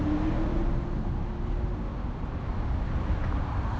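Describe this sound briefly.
Road and wind noise from a car driving, with wind buffeting the microphone.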